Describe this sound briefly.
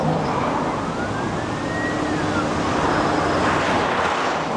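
Steady road noise inside a car crawling in heavy traffic. Over it, a faint siren wails up and down.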